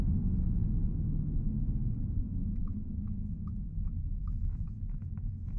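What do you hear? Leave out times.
Audi S5 with an AWE Tuning aftermarket exhaust, heard from inside the cabin while driving.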